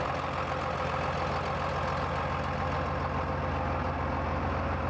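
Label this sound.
tractor engine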